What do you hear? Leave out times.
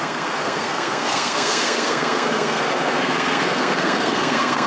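Steady outdoor background noise with a wind-like hiss.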